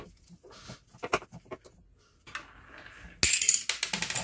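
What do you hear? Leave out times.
Scattered clicks, knocks and clinks of plastic and metal airsoft electric gun parts being handled and set down on a wooden tabletop.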